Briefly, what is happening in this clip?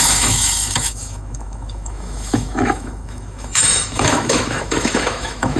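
Metal spoon stirring a stainless-steel pot of coconut-milk soup, clinking and scraping against the pot.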